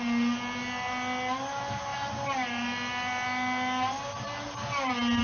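CNC milling spindle running a 6 mm four-flute end mill through aluminium at 150% feed, a loud steady whine whose pitch dips and recovers several times as the cutter loads and unloads. The operator judges the spindle to be working close to its power limit at this feed.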